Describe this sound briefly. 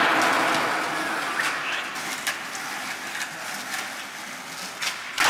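Skateboards doing flatground tricks on concrete.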